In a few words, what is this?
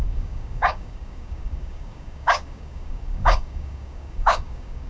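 animal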